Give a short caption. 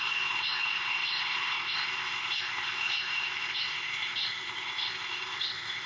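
HO-scale Soo Line diesel road-switcher's DCC sound decoder playing a diesel engine through the model's small onboard speaker as it runs.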